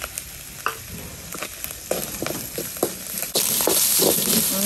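Minced frog meat and chili paste frying in oil in a metal pan, a metal spoon scraping and clicking against the pan as it stirs. The sizzle gets much louder about three and a half seconds in. Near the end a long call rises and then falls in pitch.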